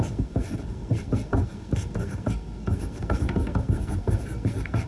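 Pen writing on paper: faint, quick scratching strokes of handwritten lettering.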